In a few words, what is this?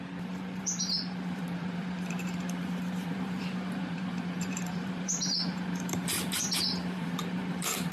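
impact driver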